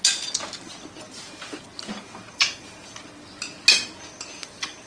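Metal spoons clinking against ceramic plates and bowls during a meal: about five short, sharp clinks, the loudest about three and a half seconds in.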